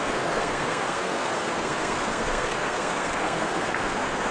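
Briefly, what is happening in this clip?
Steady rushing of flowing water, like a stream, with a few faint low knocks.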